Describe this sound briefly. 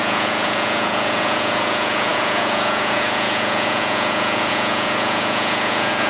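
A fire engine's motor running steadily at the pump, with a constant engine hum.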